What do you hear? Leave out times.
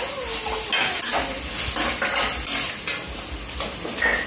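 Beef sizzling in a wok over a gas flame, stirred with a metal spatula that scrapes and clacks against the pan at irregular moments.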